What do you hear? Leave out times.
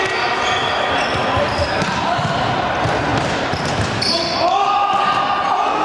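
Players shouting to each other across a reverberant sports hall during futsal play, with the ball being kicked and bouncing on the hard indoor court.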